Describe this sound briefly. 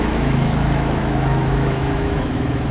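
A steady low machine hum.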